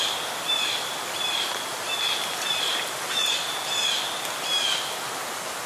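A bird calling faintly: a run of short, slightly falling chirps, about two a second, stopping about a second before the end, over a faint outdoor hiss.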